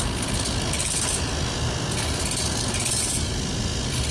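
Small hobby servo motors on a 3D-printed robotic arm's gripper whirring faintly in a few short spurts as the gripper is driven open and turned.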